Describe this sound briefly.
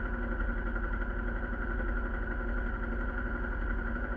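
Motorcycle engine running steadily at an even speed, with a strong low rumble beneath it.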